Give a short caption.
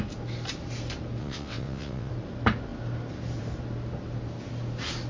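Light rustling and scattered small clicks from handling.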